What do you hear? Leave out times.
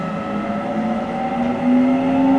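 Seohae Line 391000-series electric train heard from inside a passenger car as it pulls away.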